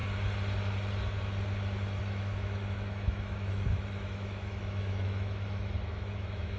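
Diesel farm tractors running steadily while pulling tillage implements across the soil, a steady low engine drone.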